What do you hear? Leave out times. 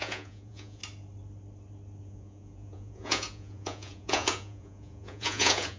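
Irregular metallic clicks and clinks of small brass fittings and a hose being handled and fitted at a refrigeration condensing unit, in clusters, over a steady low hum.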